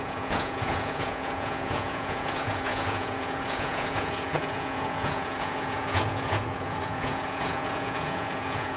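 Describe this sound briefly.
Ride-on miniature train running along its track: a steady whine from its drive under a constant mechanical rattle and clicking of wheels and body.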